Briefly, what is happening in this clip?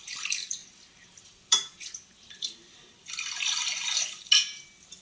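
A metal ladle clinking against ceramic bowls, with sharp clinks and two short stretches of liquid splashing as it scoops.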